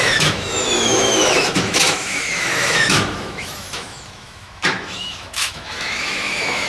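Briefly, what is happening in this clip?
Cordless screw gun driving screws into the sheet-metal trim of a metal carport: several runs, each a high whine that falls in pitch as the screw bites, with sharp metallic knocks in between.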